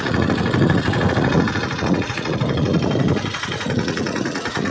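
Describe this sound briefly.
ACE Veer 20 mini tractor's diesel engine running steadily under load as it pulls a tined cultivator through a field, with a fast low pulsing and small swells in level.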